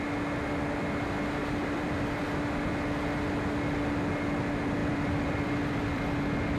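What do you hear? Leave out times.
Onboard sound of a Phoenix 2400 RC motor glider: its electric motor and propeller whine steadily over rushing air.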